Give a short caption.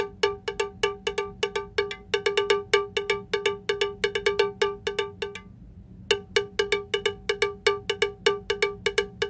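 Added backing track of rapid, evenly repeated metallic strikes on one bell-like pitch, like a cowbell, with two short breaks.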